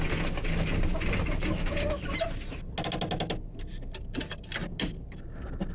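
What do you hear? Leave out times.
Broody hen sitting on her eggs.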